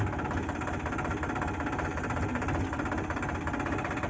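Tractor diesel engine running under load while pulling a lowered disc harrow, with a fast, even clatter. A short sharp click near the end.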